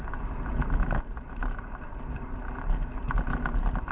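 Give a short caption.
Road bicycle rolling on asphalt, heard through a handlebar-mounted Cycliq Fly12 camera: a steady rumble broken by frequent short knocks and rattles from bumps in the road.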